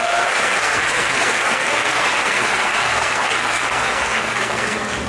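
An audience applauding, the clapping starting at once and slowly dying away.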